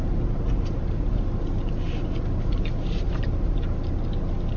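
Steady low hum of a parked car running, heard from inside the cabin, with faint chewing of bread in the middle.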